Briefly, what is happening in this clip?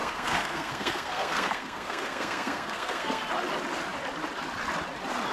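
Shallow stream water splashing and churning as several people wade through it and push bamboo fish traps down into it.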